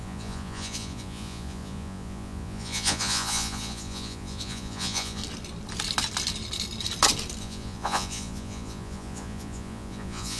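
Plastic ball-track cat toy rattling as a kitten bats the ball around its track. The sound comes as sharp clicks and clattering in three spells: about two and a half seconds in, through the middle, and again near the end, over a steady low hum.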